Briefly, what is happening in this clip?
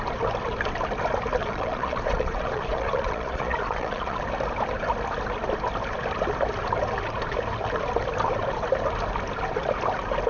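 River water flowing over a stony bed, heard through a submerged camera's microphone: a steady rush of water full of small crackles.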